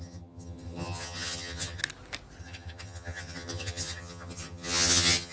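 Security seal on a smartphone's cardboard retail box being picked at and peeled, with small crackles and scratches, then a louder tearing rip near the end.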